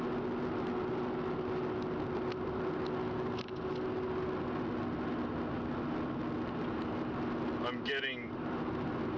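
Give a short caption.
Car cabin noise at highway speed: a steady drone of tyres, engine and wind, with a low, constant hum.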